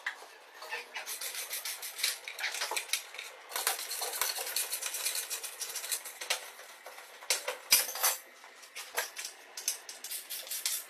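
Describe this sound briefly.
Metal clinking and scraping of a spanner on rusted nuts and bolts as an old Honda CG125 motorcycle is dismantled, in irregular runs of short clicks and clanks.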